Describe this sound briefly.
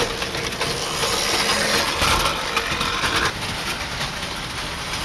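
Märklin gauge 0 tinplate model trains running on metal track: a loud, dense rattle of small metal wheels and mechanism.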